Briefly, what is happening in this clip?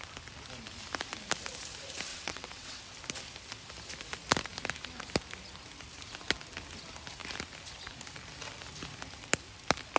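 Steady rain falling, with many sharp, irregular drips landing close by.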